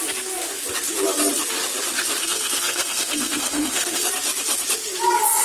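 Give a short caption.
A paintbrush scrubbing rapidly back and forth on cloth, a fast dry rasping.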